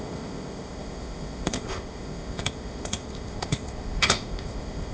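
Computer keyboard keystrokes: a scattered handful of separate key presses starting about one and a half seconds in, the loudest just past four seconds, over a faint low hum.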